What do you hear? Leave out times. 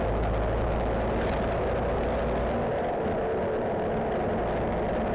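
MCW Metrobus Mk2 double-decker bus heard from inside the lower deck while under way, its engine and drivetrain running loudly.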